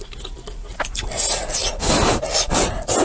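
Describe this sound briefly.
Close-miked eating of rice noodles in soup: constant wet chewing and mouth clicks.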